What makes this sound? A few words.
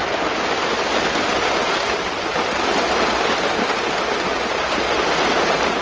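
rain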